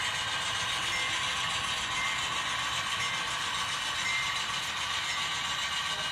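HO scale model freight train rolling slowly along the track, its small metal wheels running steadily on the rails, with a faint brief high note about once a second.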